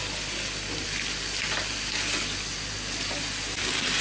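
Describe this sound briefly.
Macaroni with egg and vegetables sizzling in an oiled nonstick pan as a spatula stirs and turns it. A steady frying hiss runs through, with a few short scrapes or taps of the spatula.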